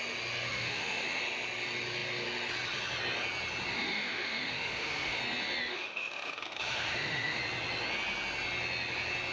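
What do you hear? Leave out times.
DeWalt rotary polisher with a wool pad running at a low speed of about 600 RPM while buffing polish into car paint: a steady electric-motor whine with a low hum underneath.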